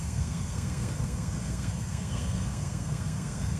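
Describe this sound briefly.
Outdoor forest ambience.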